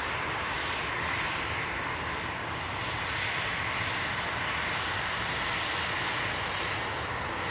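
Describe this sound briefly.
Airbus A318's twin CFM56 turbofan engines running at taxi power as the airliner rolls slowly past on the runway.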